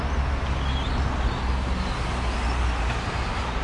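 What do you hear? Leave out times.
Electric RC race cars' motors whining, their pitch rising and falling as they speed up and slow down, over a steady low rumble.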